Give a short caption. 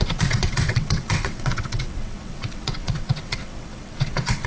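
Typing on a computer keyboard.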